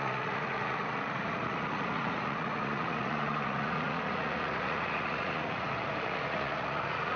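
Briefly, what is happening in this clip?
New Holland M135 tractor's six-cylinder diesel engine working under load, pulling a plough through mud.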